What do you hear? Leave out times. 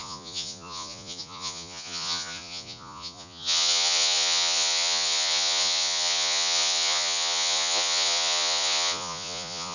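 Mustard oil heating in a steel wok, with black seeds crackling and spitting in it.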